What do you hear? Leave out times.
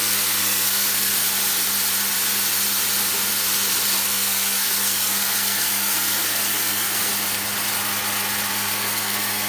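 Plastic dryer machine running: its electric motor hums steadily under a loud rushing of the rotor and blower air.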